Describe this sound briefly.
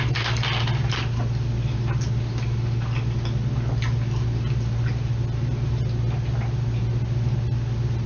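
Soft clicks, crinkles and sloshing from a plastic two-litre soda bottle being handled, opened and drunk from, over a steady low hum.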